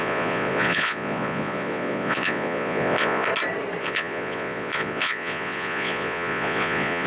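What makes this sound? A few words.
metal parts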